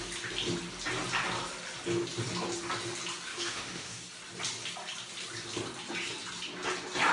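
Shower water spraying and splashing over a person's head and body as shampoo is rinsed off, in uneven splashes with a louder splash near the end.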